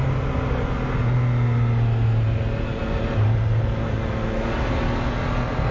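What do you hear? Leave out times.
Yamaha MT-09's inline three-cylinder engine running under way, its note steady but shifting in pitch a few times, with wind rush over the microphone.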